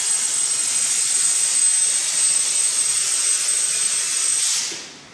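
CNC plasma torch cutting steel beam: a loud steady hiss with a thin high whistle over it, which stops about five seconds in.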